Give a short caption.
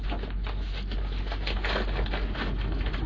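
Paper packaging crinkling and rustling as a brown padded envelope is handled and opened.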